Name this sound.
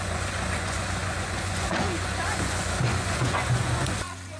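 tractor engine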